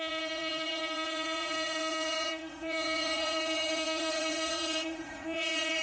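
Horn of an approaching Indian Railways electric locomotive, sounded in three long blasts with short breaks between them.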